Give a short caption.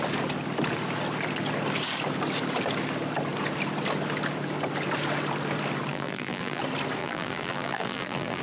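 Small boat under way on a lake: a steady low motor hum with water lapping and splashing against the hull.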